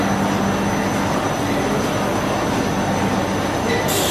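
Protective-clothing laminating machine running: a steady, dense mechanical noise with a constant low hum. A high hiss joins near the end.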